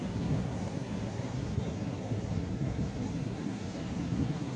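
Sea surf washing onto a sandy shore, a steady rushing noise, with wind buffeting the microphone.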